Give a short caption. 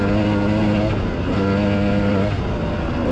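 Dirt bike engine under way, its pitch repeatedly climbing and dropping as the throttle is worked through the trail riding.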